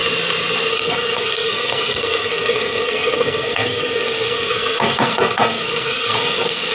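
Onion, tomato and ginger-garlic masala sizzling steadily as it fries in a clay handi while a steel spoon stirs it. About five seconds in, the spoon knocks sharply against the clay pot four times in quick succession.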